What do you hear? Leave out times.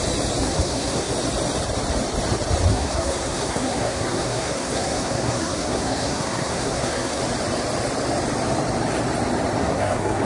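Wind buffeting the microphone outdoors: a steady rushing noise with an uneven low rumble.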